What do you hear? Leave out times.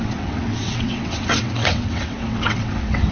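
Paper rustling, with a few sharp clicks and taps, as a spiral-bound sketchbook is lifted and turned around on a table, over a steady low hum.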